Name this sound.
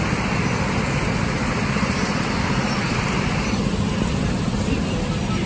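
go-kart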